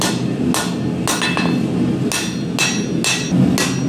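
Hand hammer striking hot Damascus steel on an anvil while forging a chef's knife blade: a steady series of sharp blows, roughly two a second.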